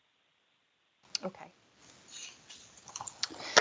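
About a second of near silence on the call line, then a few sharp clicks and light rustling picked up by a participant's microphone, with a short cluster of clicks near the end, like keyboard or mouse clicks.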